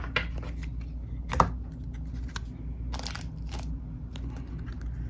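Hands handling board-game cards and paper pieces: scattered rustles, crinkles and light taps, the sharpest tap about a second in.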